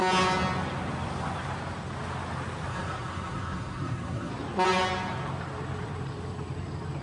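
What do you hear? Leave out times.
A motor vehicle passing.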